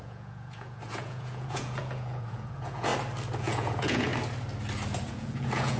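Cardboard box being opened and handled by hand: a series of short scrapes, knocks and rustles of cardboard and packing, over a steady low hum.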